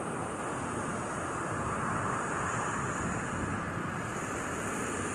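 Surf breaking offshore and thin waves washing up over a sandy beach, a steady rushing hiss, with wind rumbling on the microphone.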